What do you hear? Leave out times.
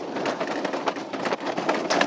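Summer toboggan sled running down a steel trough track: a steady rumbling rattle with frequent sharp knocks throughout.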